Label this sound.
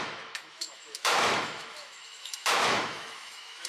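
pistol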